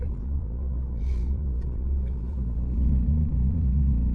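Car engine running at idle, heard inside the cabin as a steady low hum that grows a little louder about three seconds in.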